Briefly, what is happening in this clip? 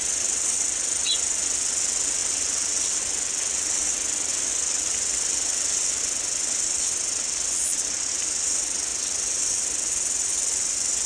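Steady, high-pitched chorus of many insects, one continuous shrill without breaks.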